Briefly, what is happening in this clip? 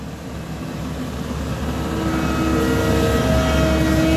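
Diesel engine of a tandem double-drum asphalt roller running as the roller drives closer, growing steadily louder.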